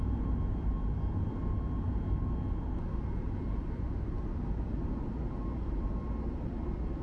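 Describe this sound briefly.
Steady jet cabin roar inside a Boeing 737 MAX 8 in flight, from its CFM LEAP-1B turbofan engines and the airflow, with a faint steady high whine running through it.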